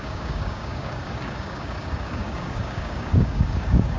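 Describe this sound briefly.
Outdoor ambience with irregular heavy low rumbles near emergency vehicles.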